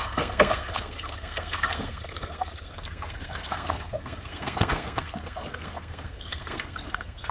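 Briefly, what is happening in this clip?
Live fish thrashing and splashing in shallow water in a tarp-lined boat hold, in irregular bursts, with water trickling between.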